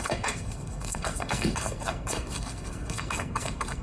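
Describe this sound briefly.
A deck of tarot cards being shuffled by hand: an irregular run of soft card slaps and flicks.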